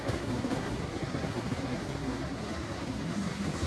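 Freight train of tank cars rolling past: steel wheels running on the rails with a steady, low rumble.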